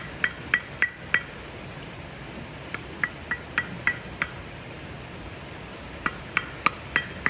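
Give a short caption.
A frying pan is used as a hammer to drive wooden stakes into the ground.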